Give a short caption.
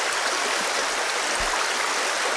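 Shallow river running over stones and gravel, a steady rushing hiss.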